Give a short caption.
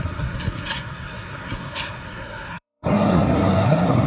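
Case IH Puma 200 CVX tractor's 6.7-litre six-cylinder diesel running with a Claas Quadrant 5200 large square baler working behind it: a steady machine drone with a hum that wavers in a regular beat and light knocks at regular intervals.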